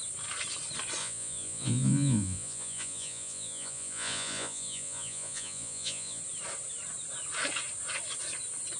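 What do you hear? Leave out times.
Birds peeping with short, high, falling notes over a steady high insect drone.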